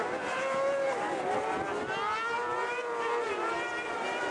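Several autocross racing buggy engines revving hard together through a dirt corner. Their overlapping pitches rise and fall as the drivers accelerate and lift.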